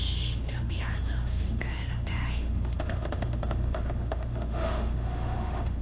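A woman's soft 'shh' at the start, then whispering, followed in the second half by a quick run of light clicks and taps.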